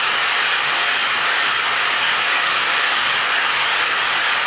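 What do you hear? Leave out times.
Angle grinder with a flap disc sanding a flat aluminium plate with light passes to strip the oxide layer before welding: a steady high motor whine over the hiss of the abrasive on the metal.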